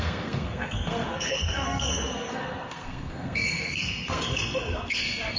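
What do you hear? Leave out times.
Badminton doubles rally on a wooden sports-hall floor: sharp racket strikes on the shuttlecock, shoes squeaking and feet thudding on the boards, in a large echoing hall.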